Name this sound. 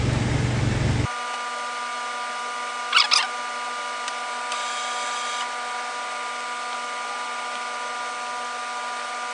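machine hum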